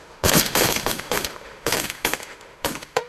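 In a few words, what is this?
snow geese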